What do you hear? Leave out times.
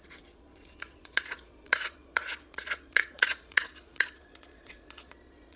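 Minced onion being tapped and scraped out of a small bowl into a bowl of sliced okra: quick, irregular clicking taps in two spells.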